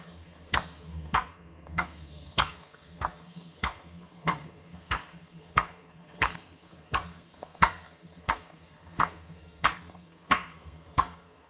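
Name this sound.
digging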